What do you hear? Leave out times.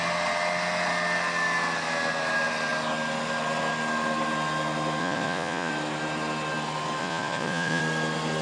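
Early-1970s Cushman Trackster tracked ATV's engine running steadily under load.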